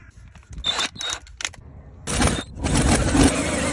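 18V GMC cordless drill driving a scissor jack's screw through a hex-key extension bar. It gives a few short bursts about a second in, then from about halfway runs steadily as it winds the jack up under load.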